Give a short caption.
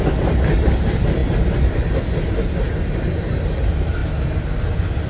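CN mixed freight train of tank cars, covered hoppers and boxcars rolling past close by: a loud, steady rumble of the cars' steel wheels running over the rails.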